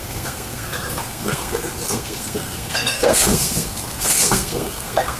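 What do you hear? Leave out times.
A dog eating from a metal food bowl.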